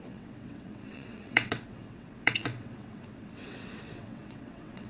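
Sharp clicks from the control knob of an Original Prusa i3 3D printer being pressed to step through its LCD menu: one click about one and a half seconds in, then a quick pair about a second later.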